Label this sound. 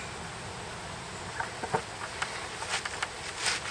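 birds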